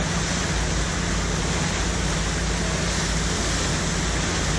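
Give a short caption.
Loud, steady rush of churning whitewater from an artificial standing surf wave, with a steady low hum underneath.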